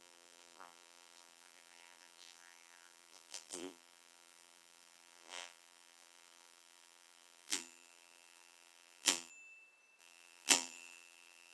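A small solar plexus bell struck three times, about a second and a half apart, each strike leaving a clear high ring that carries on through the next. A few faint handling clicks come before the first strike.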